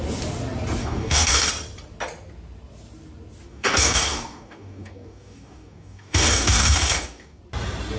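Plate-loaded deadlift barbell set down on the gym floor three times, each touchdown a sharp clank of the plates with a brief metallic rattle; the third one knocks twice in quick succession.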